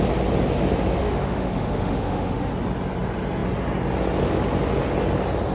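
Outdoor heat pump unit running: the steady rush of air from its condenser fan over a low, even hum from the compressor and fan motor.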